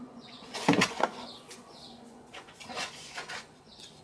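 Kitchen utensils clattering: a few scattered clinks and knocks as metal tongs and the slow cooker's glass lid are handled, the loudest about a second in and a sharp click near the end.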